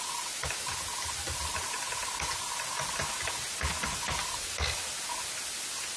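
Computer keyboard typing: a string of irregular key clicks over about four seconds, ending with one loudest keystroke about four and a half seconds in.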